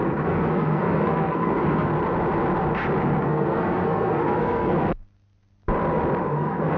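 Loud, steady, dense rumbling roar that cuts out almost completely for about half a second just past four and a half seconds in, then comes back abruptly at full level.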